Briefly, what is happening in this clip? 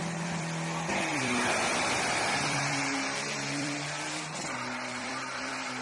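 Turbo-diesel SUV engine revving at the drag-strip start line and holding its revs.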